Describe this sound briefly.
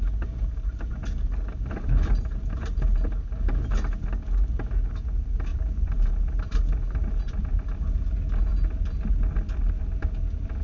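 Off-road 4x4 driving slowly over a rutted dirt trail, heard from inside the cab: a steady low engine and road rumble, with rattles, clinks and knocks as it rocks over the bumps.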